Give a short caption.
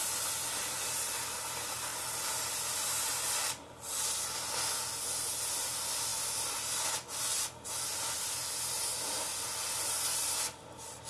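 Oxy-fuel cutting torch hissing steadily as it cuts and gouges away old weld on a steel hydraulic cylinder pin support.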